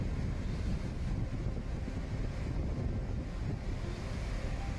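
Floodwater pouring through the open spillway gates of a dam, a steady loud rush that is heaviest in the low end, with wind buffeting the microphone.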